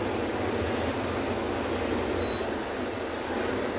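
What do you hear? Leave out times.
Steady engine and road noise inside a moving city bus.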